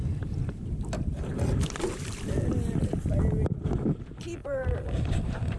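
Wind buffeting the microphone and water splashing as a fish is netted with a landing net beside a small boat. A few sharp knocks and splashes stand out.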